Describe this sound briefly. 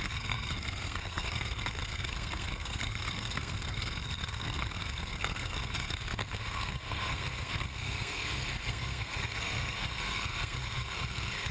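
Steady drone of a light aircraft's engine and propeller with rushing wind, heard from inside the cabin of a climbing jump plane.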